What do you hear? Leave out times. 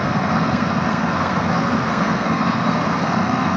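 Steady diesel engine noise from heavy equipment at work, a Kenworth T800 semi and the machinery of a high-dump cart that is lifting to load chopped ryegrass into its silage trailer.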